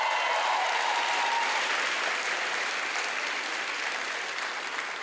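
Audience applauding after a name is announced, with some crowd voices at first, fading away steadily over the few seconds.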